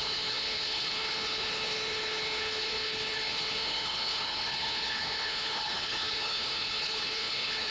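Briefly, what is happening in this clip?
Electric wood router running and cutting a groove in a wooden board: a loud, steady high-pitched motor whine.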